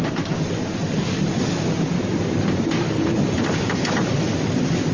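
Sea ambience: a steady rushing of surf and wind, fading out at the end.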